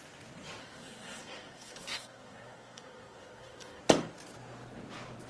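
Handling noise from a large woofer: faint rustles and a small click about two seconds in, then one sharp knock just after four seconds as the heavy magnet end of the speaker is set down on a glass-topped table.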